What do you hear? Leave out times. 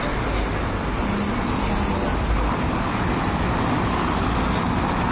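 Street traffic noise with a motor vehicle's engine running.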